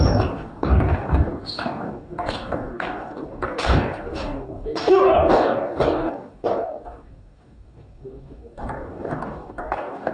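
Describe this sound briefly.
Table tennis rally: the celluloid ball is struck by the bats and bounces on the table in a quick series of sharp clicks, echoing in a large hall. Voices are heard throughout.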